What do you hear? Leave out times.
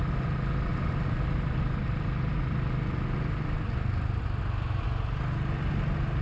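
Motorcycle engine running steadily at cruising speed, over a constant rush of wind and road noise.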